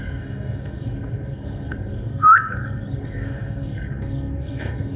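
Rose-ringed parakeet giving one short, rising chirp about halfway through.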